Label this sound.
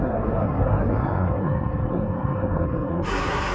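traffic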